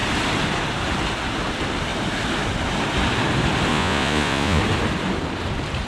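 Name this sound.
sea waves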